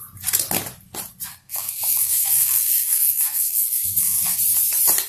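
Whiteboard eraser rubbing across a whiteboard, wiping off marker writing: a steady scrubbing hiss that starts about two seconds in and stops just after five seconds, preceded by a few light taps.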